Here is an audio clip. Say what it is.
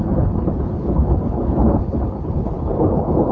Soundscapes > Nature
Summer Thunder
The rumble of thunder followed by a thundershower. The background sound is calm at first, with summer crickets, then the rain arrives. I recorded this sound in a backyard surrounded by stone walls and pavers. * No background noise. * No reverb nor echo. * Clean sound, close range. Recorded with Iphone or Thomann micro t.bone SC 420.
ambience, ambient, blast, bolt, crickets, detonation, downpour, electricity, explosion, field-recording, flash, heat, hot, lightning, nature, outburst, rain, raining, rolling-thunder, rumble, rumbling, shower, storm, summer, thunder, thunderbolt, thunder-storm, thunderstorm, water, weather